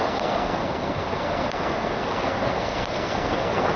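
Choppy estuary water washing and wind on the microphone make a steady rushing noise, cut by three short, sharp, evenly spaced clicks about a second and a third apart.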